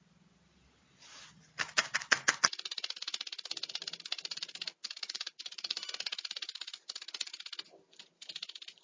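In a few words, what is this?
felting needle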